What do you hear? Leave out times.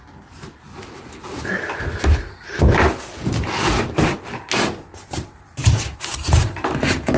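Large cardboard box being handled and opened: flaps rubbing and scraping against each other.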